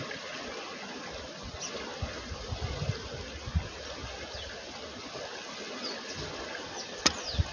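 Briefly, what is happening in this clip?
Steady rush of a river running nearby, with three sharp clicks over it.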